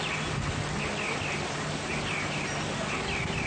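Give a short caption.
Outdoor ambience: small birds chirping repeatedly over a faint steady low hum.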